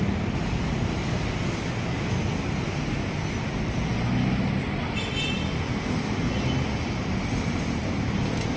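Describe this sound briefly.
Steady traffic on a busy city road: motorcycles, cars and trucks passing with a continuous engine hum and tyre noise, and a few short high chirps now and then.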